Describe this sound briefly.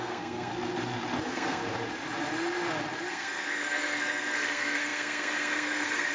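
A lid is clicked onto a blender carafe.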